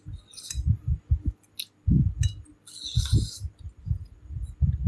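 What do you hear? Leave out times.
Eating close to a phone microphone: chewing, light clicks of chopsticks on a porcelain bowl, and many irregular dull low thumps.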